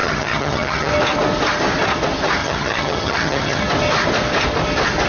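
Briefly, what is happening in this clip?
Coal-fired narrow-gauge steam train running: a steady, dense rattle and clatter from the cars and wheels, with steam hissing.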